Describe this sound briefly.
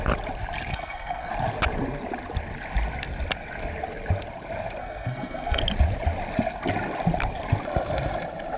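Muffled water noise picked up with the camera under the sea surface.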